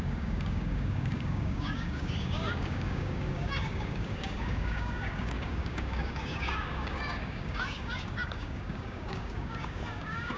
In the park people do all kinds of ball games, Children's game sound, Tennis sounds, Students are playing basketball, Traffic Sound, Zoom H6 M/S, +Rode Nt4